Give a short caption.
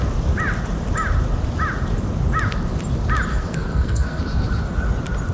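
A bird calling repeatedly.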